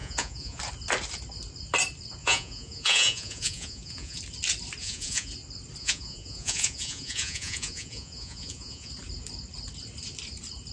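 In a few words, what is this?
mortar and pestle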